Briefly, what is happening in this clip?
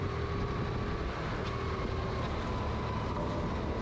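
Honda GX270 single-cylinder four-stroke engine of a SODI RT10 rental kart running at speed, its pitch rising and falling gently with the throttle.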